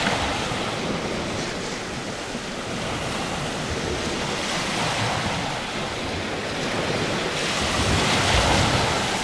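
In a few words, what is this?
ocean waves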